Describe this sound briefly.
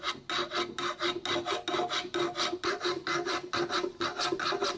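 Hand plane shaving a laminated hardwood blank, a run of quick scraping strokes in bursts with short pauses between them.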